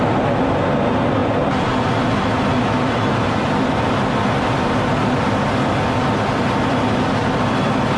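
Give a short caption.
Steady noise inside the cockpit of an F-16 fighter in flight: the jet engine and the airflow rushing over the canopy, with a faint high steady tone over it.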